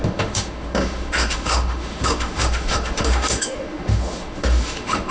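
A hand rubbing and smoothing a piece of cotton fabric flat on a tabletop: a run of short, irregular rustles and light knocks.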